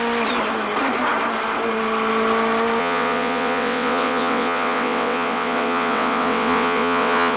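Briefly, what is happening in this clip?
Turbocharged Honda K22 four-cylinder engine of a Honda NSX race car, heard from inside the cockpit under hard acceleration. Its pitch climbs through each gear and drops sharply at several quick upshifts.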